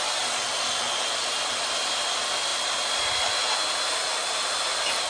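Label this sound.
bandsaw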